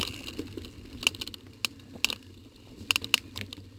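Mountain bike riding a dirt trail, heard from a camera mounted on the rider or bike: a steady low rumble of tyres on the ground with sharp, irregular clicks and rattles from the bike over bumps.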